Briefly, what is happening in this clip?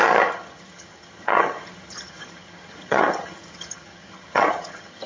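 Hands mixing and pressing sticky bread dough in a plastic bowl.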